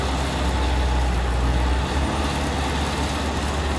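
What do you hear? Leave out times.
Cat 312B hydraulic excavator's diesel engine running under load while it digs and dumps soil into a dump truck, its low hum swelling and easing through the work cycle.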